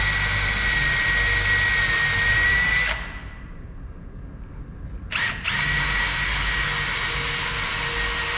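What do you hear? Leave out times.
Cordless drill boring a pilot hole into wood.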